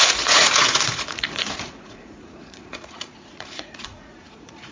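Trading card pack wrapper crinkling as it is torn open and pulled off, for about the first two seconds. Then it goes quiet apart from a few faint ticks as the cards are handled.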